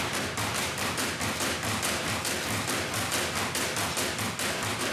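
Percussion ensemble drumming on blue plastic cases, a fast, even run of sharp strikes at about seven a second.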